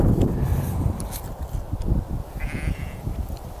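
A sheep bleating, a short call about two-thirds of the way in, over low rumbling noise that is strongest at the start.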